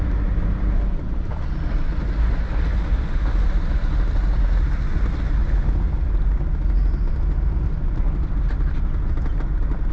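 Steady low engine and road drone of a four-wheel-drive tow vehicle, heard from inside its cabin as it drives slowly over gravel.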